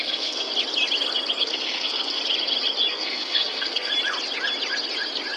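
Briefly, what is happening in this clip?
Bushveld ambience: many wild birds chirping and trilling over a steady background hiss.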